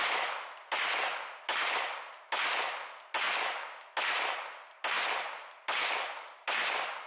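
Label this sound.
pistol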